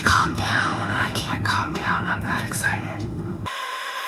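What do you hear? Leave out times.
A woman whispering softly.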